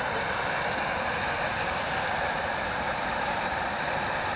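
Steady outdoor background noise, a low rumble with a hiss, with no distinct events.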